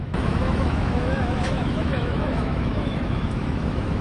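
Street ambience: a babble of voices over steady traffic noise, growing suddenly louder about a third of a second in.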